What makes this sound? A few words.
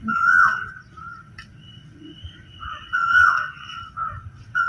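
bird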